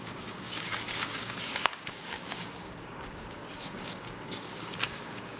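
Sheets of paper on a clipboard being rustled and flipped over, with a sharp tap about one and a half seconds in and another near the end.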